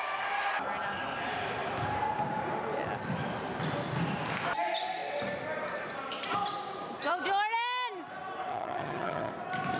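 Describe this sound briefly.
Indoor basketball game sound: spectators talking and cheering, with a ball bouncing on the court and sneakers squeaking on the floor.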